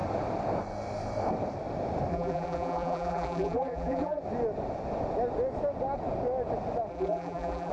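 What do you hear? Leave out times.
Steady wind rush on the microphone of a moving motorcycle, with the bike's engine and road noise running underneath.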